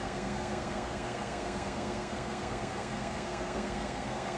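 Steady hum and hiss of a running fan, even throughout, with no distinct knocks or handling sounds standing out.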